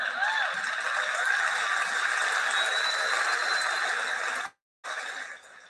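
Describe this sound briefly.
A large audience applauding, with a few cheers rising over the clapping.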